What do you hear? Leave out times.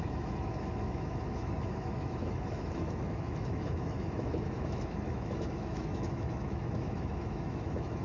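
Steady road noise of a vehicle cruising on a highway: a constant engine hum under the rush of tyres on asphalt, unchanging throughout.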